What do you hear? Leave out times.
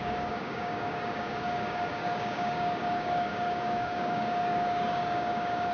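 Electric locomotive drawing in slowly, its running noise rising.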